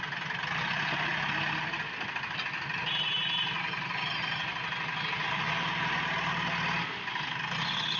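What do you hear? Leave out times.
Diesel engines of a Mahindra tractor and a JCB 3DX backhoe loader running together as the loader's bucket pushes the loaded trailer.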